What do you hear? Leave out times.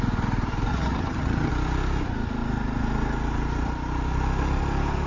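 Jawa Perak's 334 cc single-cylinder engine running with a steady beat.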